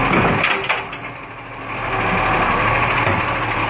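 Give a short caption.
Side-loader garbage truck working its hydraulic bin-lift arm: the engine runs and revs with a rising and falling whine as wheelie bins are lifted and tipped into the hopper, with a few knocks of the bins and arm.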